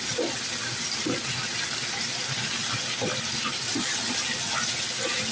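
Steady rushing hiss of a kitchen extractor hood fan over pork liver sizzling gently in a frying pan. A slotted spatula stirs and scrapes the pan a few times.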